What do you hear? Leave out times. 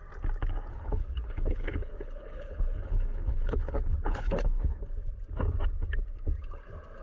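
Underwater sound picked up by a diver's action camera: a steady low rumble of moving water with a droning hum, broken by scattered clicks and knocks.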